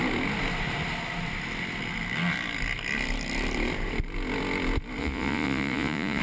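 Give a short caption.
Motocross bike engine, heard on board, revving up and down over and over as the bike races round a dirt track, with a few sharp knocks.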